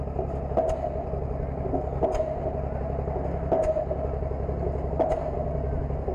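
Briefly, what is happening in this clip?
A vehicle engine running steadily.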